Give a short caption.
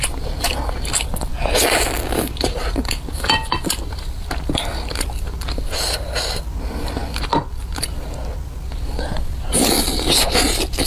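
Close-miked eating sounds: biting, gnawing and chewing meat off a braised pork rib, with wet clicks and smacks from the mouth coming irregularly throughout.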